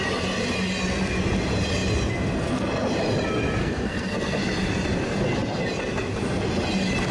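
Intermodal freight train of trailers on flatcars passing close at speed. The wheels on the rails and the rattling cars make a loud, steady rumble, with faint high squealing tones from the wheels.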